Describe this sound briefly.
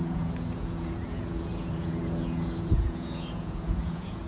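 A steady low engine hum.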